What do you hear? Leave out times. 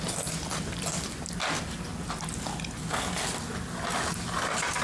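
Close-up eating sounds: crisp bites and crunching of tortilla chips with chewing in between.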